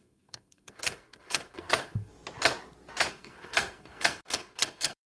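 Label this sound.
typewriter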